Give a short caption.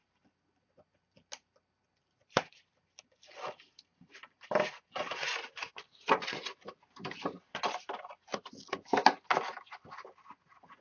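Kraft cardboard panels and tape being handled on a table.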